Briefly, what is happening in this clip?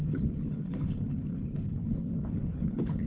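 Wind rumbling on an action camera's microphone while small waves lap against a plastic kayak hull, with scattered light ticks and splashes.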